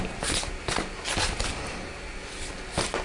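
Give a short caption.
A tarot deck being shuffled by hand.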